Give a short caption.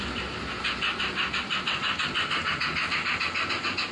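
Model trains running on layout track: a steady rolling rumble of small wheels on rails.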